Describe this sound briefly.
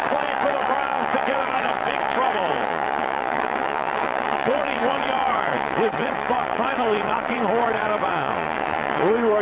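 Large football stadium crowd cheering, a steady, dense mass of many voices that holds through the whole play.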